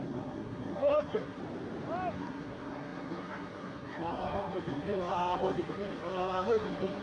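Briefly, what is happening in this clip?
Surf washing on a beach under the voices of fishermen calling as they haul in a large net.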